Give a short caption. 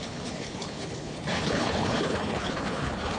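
G scale model train running on its track, a steady whir and rattle of motor and wheels.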